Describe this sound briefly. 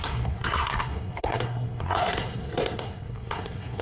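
A block of sawn chalk being bitten and chewed close to the microphone.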